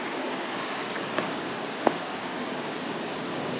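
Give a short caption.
Heavy thunderstorm rain falling steadily, a continuous hiss. Sharp taps come through it.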